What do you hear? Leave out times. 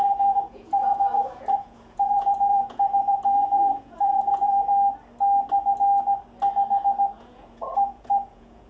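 Morse code on a shortwave transceiver.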